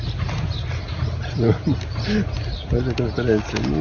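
A man's voice making quiet, hesitant murmurs twice, over a steady low background rumble.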